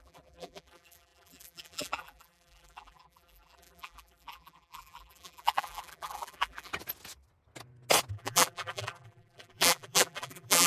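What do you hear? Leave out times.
MIG welder laying short tack welds on steel.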